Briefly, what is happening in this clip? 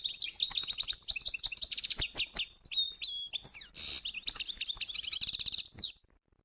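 A small songbird singing.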